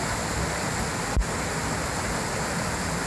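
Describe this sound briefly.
Mountain stream running over rocks and small cascades: a steady rush of flowing water.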